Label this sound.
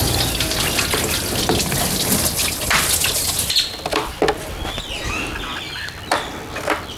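water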